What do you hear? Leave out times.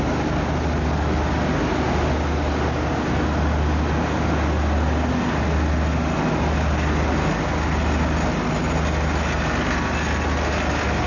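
Heavy diesel engine of a Thai express train running steadily, a deep even hum with no change in pitch.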